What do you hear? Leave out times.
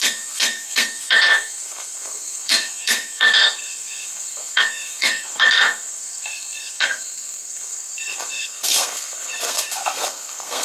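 Blacksmith's hand hammer striking hot steel on an anvil, tapering the forge-welded eye of a froe.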